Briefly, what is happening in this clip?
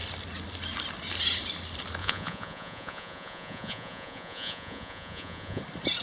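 Small birds chirping in dry scrub.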